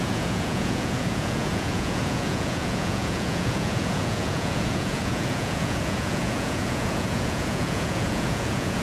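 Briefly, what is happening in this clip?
Tegenungan Waterfall, a large single-drop fall, plunging into its pool: a loud, steady, unbroken rush of falling water.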